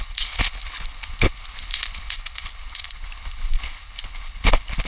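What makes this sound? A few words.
campfire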